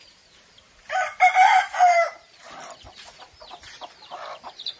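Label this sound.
chicken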